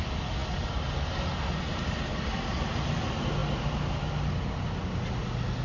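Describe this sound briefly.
Road traffic going by.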